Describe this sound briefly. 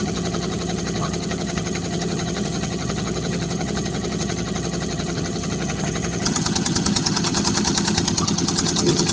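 A 16 HP single-cylinder Peter diesel engine running steadily under load with an even rhythm, belt-driving an irrigation water pump.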